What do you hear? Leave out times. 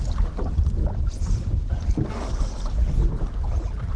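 Wind buffeting the microphone in a steady, uneven rumble, over river water lapping around a drift boat, with scattered small knocks and splashes.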